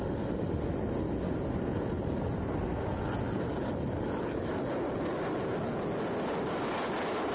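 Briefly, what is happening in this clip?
Rocket engine of a Masten VTVL test vehicle firing steadily in flight: a loud, even noise that starts abruptly.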